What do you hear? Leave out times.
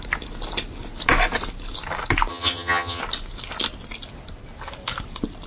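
A person chewing tender pork roast and cabbage close to the microphone, with many short sharp mouth clicks throughout.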